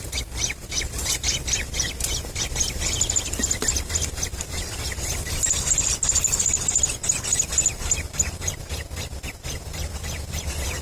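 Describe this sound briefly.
Sabiá thrush nestlings begging with thin, high-pitched calls as a parent feeds them at the nest.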